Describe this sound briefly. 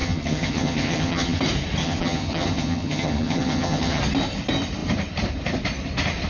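Thameslink Class 700 (Siemens Desiro City) electric multiple unit passing close by, its wheels clicking rapidly and irregularly over rail joints and pointwork over a steady rumble.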